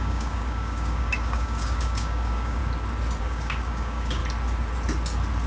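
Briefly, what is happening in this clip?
Metal ladle scooping chicken curry and setting it into a glass dish: scattered light clicks and taps, with a steady low hum underneath.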